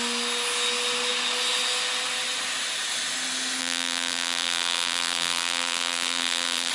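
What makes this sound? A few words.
gyroscope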